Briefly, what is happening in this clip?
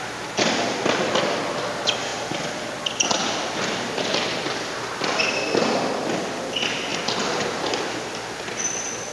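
Running footsteps of players doing footwork drills on a badminton court mat: many quick thuds, with short high squeaks of sports shoes scattered through.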